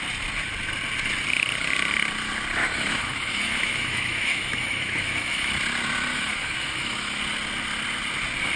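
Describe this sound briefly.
KTM dirt bike's engine running steadily while the bike is ridden along a dirt trail.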